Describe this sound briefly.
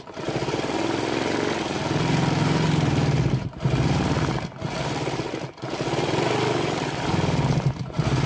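A-1 longarm quilting machine stitching freehand, the needle running fast and evenly, its speed and pitch rising and falling and breaking off briefly many times.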